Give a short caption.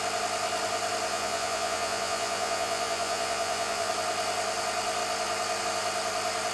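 Audew portable electric tyre inflator running steadily as it pumps a car tyre up to a preset 2.1 bar.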